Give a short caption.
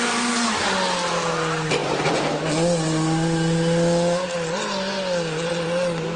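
Hillclimb racing cars running past one after another, engines revving hard, their pitch climbing and dropping again and again with each gear change.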